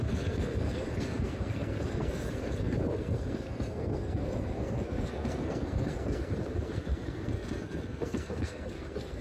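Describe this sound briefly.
Queensland Rail C17 class 4-8-0 steam locomotive No. 967 hauling a train of carriages past at close range.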